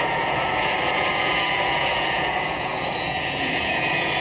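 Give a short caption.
Jet engines of a large transport aircraft whining as it taxis, several high tones sliding slowly down in pitch over a steady rumble.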